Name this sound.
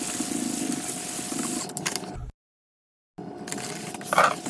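sandpaper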